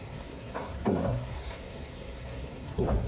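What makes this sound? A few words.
tongs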